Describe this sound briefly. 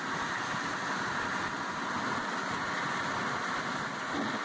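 Steady road and engine noise inside a car's cabin while driving on a snowy road.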